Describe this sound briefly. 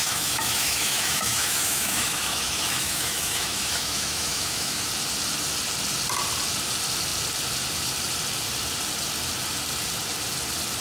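Squid pieces sizzling in hot oil in a nonstick pot as they are stir-fried with a spoon. There are a few sharp knocks of the spoon against the pot.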